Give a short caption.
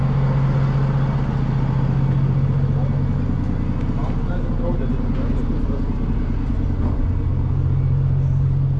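Busy street traffic with a red double-decker bus running close by.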